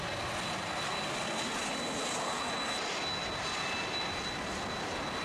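Jet airliner engines running loud and steady, with a high turbofan whine held on one note.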